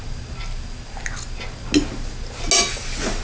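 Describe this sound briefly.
Metal fork clinking and scraping on a ceramic plate while eating: a few sharp clinks.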